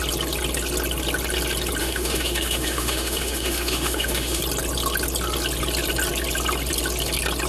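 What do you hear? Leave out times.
Steady bubbling and trickling of a large aquarium's aeration and water circulation, with a steady low hum underneath and a few small drip-like clicks.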